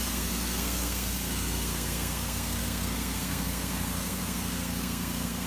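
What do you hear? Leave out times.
Pressure washer running steadily under load: a constant engine drone beneath the hiss of the General Pump Soap Shooter nozzle jetting a long, high stream of soap solution.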